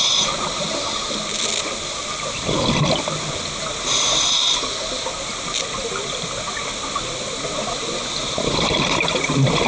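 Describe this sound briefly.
Underwater scuba breathing.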